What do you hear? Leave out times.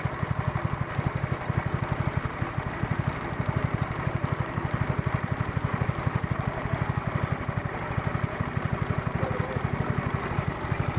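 Honda boat engine of a wooden river boat running steadily under way, a fast, even stream of firing pulses.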